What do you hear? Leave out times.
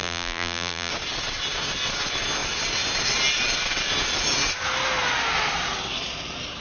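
A hand wire brush scrubs a fresh weld on a thin aluminium tube in quick, even strokes.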